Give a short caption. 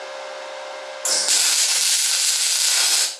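An electric welding arc laying a tack weld on a steel pitbike frame tube.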